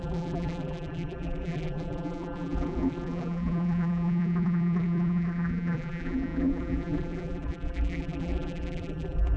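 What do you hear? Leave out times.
Electric motor and propeller of a Carbon-Z Cessna 150 RC floatplane heard from on board: a steady loud drone over a rush of airflow noise.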